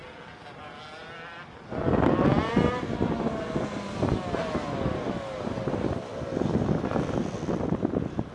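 Two-stroke ROK shifter kart engines running at low revs as the karts come in off the track. The sound is faint at first, comes in loud and sudden about one and a half seconds in, and its pitch falls over the next few seconds as the engines slow.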